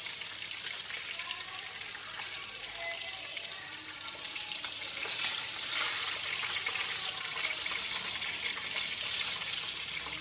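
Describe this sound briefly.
Climbing perch frying in a fish-sauce glaze in a nonstick pan: a steady sizzle, with a few sharp clicks now and then.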